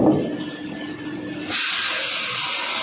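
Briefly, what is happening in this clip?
An automatic jumbo roll toilet paper log saw running through its cutting cycle over a steady machine hum.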